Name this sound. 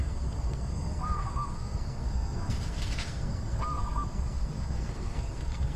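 bird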